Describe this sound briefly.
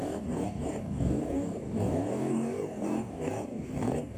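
Off-road hill-climb buggy engines revving hard at full throttle, the pitch rising and falling over and over with each stab of the throttle, over several separate runs one after another.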